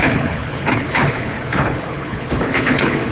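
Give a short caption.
Okuma MC-5VA vertical machining center running on a test run: a steady machine hum with several constant tones, broken by many irregular short knocks and clatters.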